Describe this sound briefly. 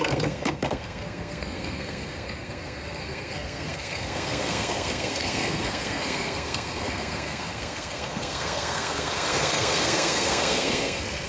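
Sea waves washing against a rocky shore.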